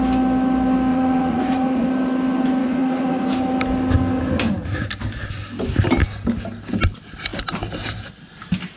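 A steady machine hum stops about four seconds in, followed by scattered metal clanks and knocks as the freshly welded steel driveshaft is handled.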